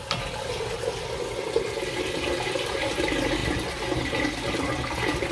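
Sliced onions and dried mushrooms being stirred with a wooden spoon in a cast-iron pot as they dry-roast without oil: a steady rustling sizzle.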